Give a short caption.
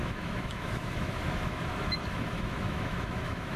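Patton HF-50 electric fan heater switched on at high with a click.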